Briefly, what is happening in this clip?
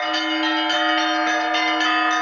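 Russian Orthodox church bell ringing (zvon): a ringer plays a set of small bells by ropes in quick, dense patterns over the steady hum of the large bell, a new 120 kg blagovestnik cast at Vladimir Shuvalov's foundry.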